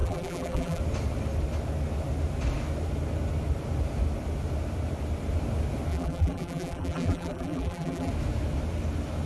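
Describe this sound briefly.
Interior noise of a Volvo B9TL double-decker bus on the move, heard from the upper deck: a steady low drone of the diesel engine and road, with a few faint clicks and rattles from the body now and then.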